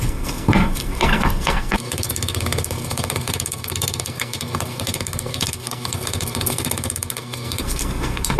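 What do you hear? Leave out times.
Wooden spoon knocking, tapping and scraping against a glass mug as boiled egg and crab stick pieces are mashed and stirred into a sauce. The clinks are irregular.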